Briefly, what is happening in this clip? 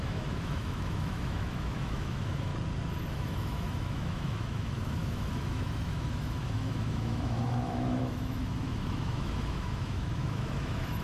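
Steady road-traffic noise from the back of a moving motorbike taxi in dense traffic: motorcycle and car engines and tyre noise, mostly low in pitch.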